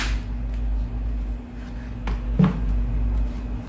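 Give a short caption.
Plastic laptop casing clicking and knocking as the refitted back cover is pressed home and the laptop is turned over and opened.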